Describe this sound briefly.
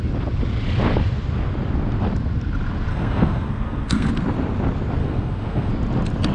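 Wind buffeting the microphone of a GoPro Hero 7 Black on a moving bicycle: a steady, heavy low rumble, with a few sharp clicks and rattles scattered through it.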